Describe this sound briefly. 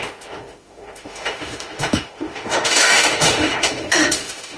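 Tools and metal parts being handled while the stock muffler is unbolted from a Predator 212cc engine.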